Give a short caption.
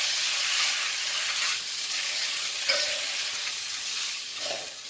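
Stir-fry of abacus seeds sizzling in a hot non-stick wok as a splash of water boils off, the sizzle fading steadily. It is turned over with a plastic slotted spatula.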